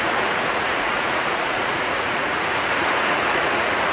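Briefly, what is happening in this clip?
Sea surf washing onto a sandy beach.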